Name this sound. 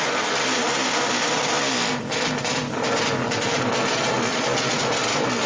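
motorcycle engine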